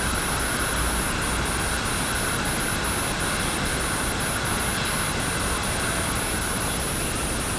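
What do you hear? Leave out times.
Steady light rain falling, an even hiss, with a thin, high-pitched steady tone above it.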